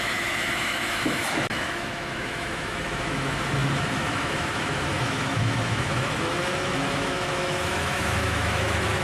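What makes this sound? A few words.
sawmill machinery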